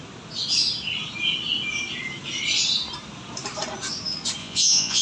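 Small birds chirping and twittering, followed by several sharp clicks near the end.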